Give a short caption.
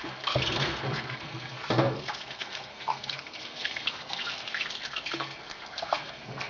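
Kitchen tap running steadily into a bowl of water in a stainless steel sink as pieces of pork are rinsed by hand, with splashing and a few louder knocks.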